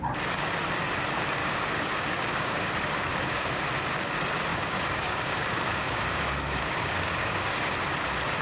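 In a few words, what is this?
ambient noise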